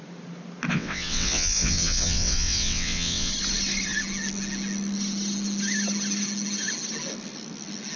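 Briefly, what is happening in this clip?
Spinning reel's drag buzzing as a hooked fish strips line.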